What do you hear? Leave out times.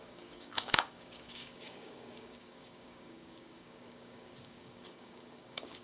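Paper and crafting tools being handled on a cutting mat.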